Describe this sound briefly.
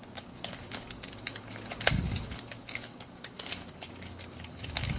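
Plastic clicking and clacking of a Pyrastar twisty puzzle as its pieces are turned by hand, in an irregular patter.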